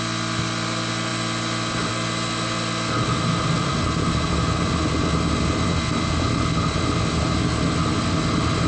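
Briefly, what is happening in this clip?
Homemade diesel-fired burner running with a steady roar over a constant machine hum and whine.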